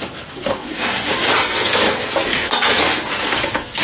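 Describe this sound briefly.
Empty cardboard toilet-roll tubes clattering and rustling against each other and the plastic crate as a Dalmatian roots through them with its nose, searching for hidden treats. It is a continuous, irregular rattle of light knocks and scrapes.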